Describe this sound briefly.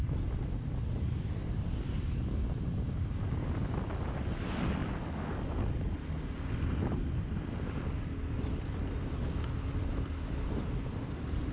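Wind buffeting the microphone of a moving motorcycle: a steady, heavy low rumble, with the motorcycle's engine running underneath as a faint steady hum.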